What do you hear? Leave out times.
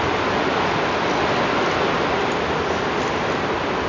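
Kitchen faucet running in a steady stream into a metal pot in a stainless-steel sink.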